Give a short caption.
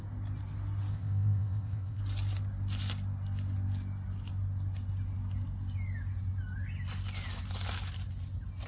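Insects trilling steadily at one high pitch over a steady low hum.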